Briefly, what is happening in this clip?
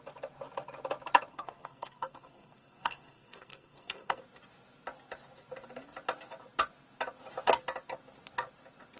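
Scattered light clicks and taps of screws and a screwdriver on the Heathkit T-3 signal tracer's metal cabinet as it is fastened back together, coming at an irregular pace.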